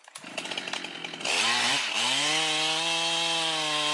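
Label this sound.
chainsaw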